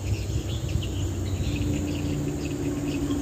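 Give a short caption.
Insects chirping steadily in short, rapid repeated pulses, over a low background rumble.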